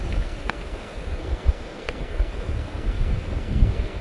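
Wind gusting and buffeting the microphone, with a steady rushing hiss under it and two faint short ticks.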